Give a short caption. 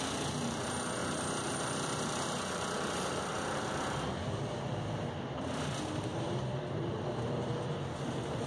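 Cabin ride noise of a Neoplan AN460A articulated diesel bus under way: engine and road noise, with a whine that rises and falls several times as the bus speeds up and slows.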